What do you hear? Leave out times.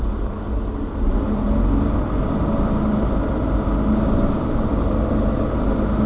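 Mercedes-Benz Citaro Facelift city bus's rear-mounted engine idling steadily with the bus standing still, a constant low hum.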